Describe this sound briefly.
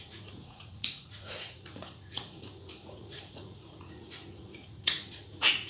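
Close-miked eating by hand: scattered wet mouth clicks and smacks from chewing rice and rohu fish curry.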